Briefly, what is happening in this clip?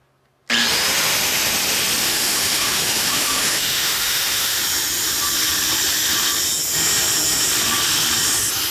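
Handheld angle grinder grinding a tack weld on steel pipe, feathering it down.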